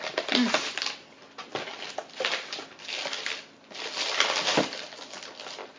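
Plastic snack wrappers crinkling and rustling in irregular bursts as packets are rummaged through in a cardboard box.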